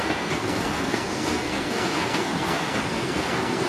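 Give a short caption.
Freight train of BTPN bogie tank wagons rolling past close by: a steady rumble of steel wheels on the rails with clicks as the wheels run over the rail joints.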